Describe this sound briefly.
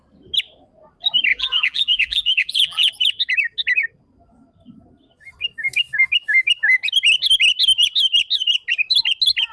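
Sooty-headed bulbul (kutilang) singing loudly.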